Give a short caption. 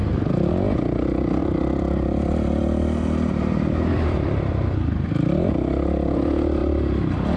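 2007 Suzuki RM-Z450's four-stroke single-cylinder engine being ridden hard on a motocross track, its revs rising and falling again and again as the throttle is opened and shut.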